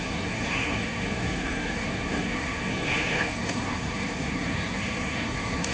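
Steady electrical hum of a flex cable bonding machine, with light handling rustle and a few small clicks near the end as the display and phone are handled.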